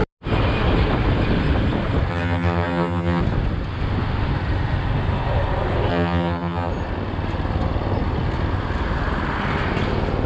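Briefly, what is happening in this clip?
Motorcycle riding at road speed: a steady rush of wind on the microphone over engine and road rumble, with passing traffic.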